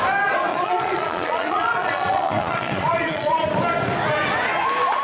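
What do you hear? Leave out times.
Basketball game sound in a gym: sneakers squeaking on the hardwood court, a basketball bouncing and players' and spectators' voices, all echoing in the hall.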